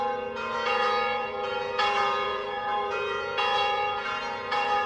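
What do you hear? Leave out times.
Several large church bells cast by De Poli, swung and rung together in an Italian distesa peal.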